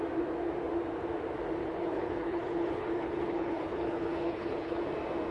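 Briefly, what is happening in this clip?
Boeing 787-8 jet engines at takeoff power during the takeoff roll: a steady roar with a constant low hum running through it.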